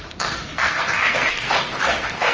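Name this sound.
applause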